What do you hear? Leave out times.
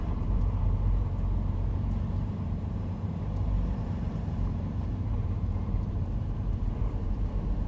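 Semi truck's diesel engine running at low speed, a steady low rumble heard from inside the cab.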